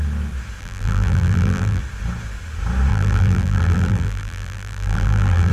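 A Jeep's engine revving hard in four surges, each rising and falling in pitch, as it strains to climb a waterfall ledge with its wheels spinning in the water. Rushing water and spray run underneath.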